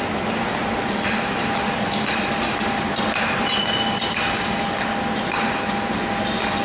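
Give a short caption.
Steady background noise of an ice skating rink during a speed skating race, with a faint steady hum and scattered sharp clicks and knocks.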